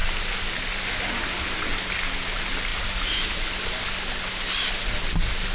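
Low steady rumble with a faint constant hum, two brief faint high chirps partway through, and two short knocks about half a second apart near the end.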